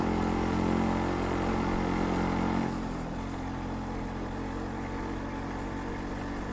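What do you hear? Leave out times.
Yamaha RX135 two-stroke motorcycle engine running while riding.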